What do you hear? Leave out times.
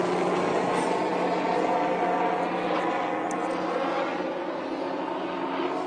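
Helicopter flying low overhead.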